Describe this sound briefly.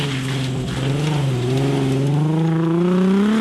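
Turbocharged 3.2-litre VR6 engine of a lifted MK4 Volkswagen R32 under way. Its note wavers with the throttle.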